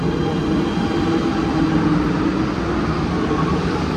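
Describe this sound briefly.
Alstom metro train running through the station: a steady rumble with electric motor whine.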